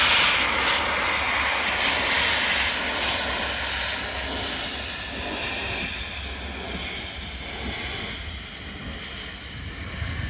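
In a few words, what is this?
steam locomotive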